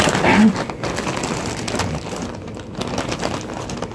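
A clear plastic bag full of pacifiers crinkling as it is handled, loudest in the first second and then a softer crackle with small clicks.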